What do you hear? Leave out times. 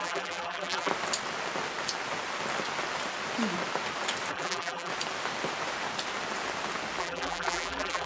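Steady sizzling hiss with scattered sharp crackles from the charcoal barbecue grill as skewers cook.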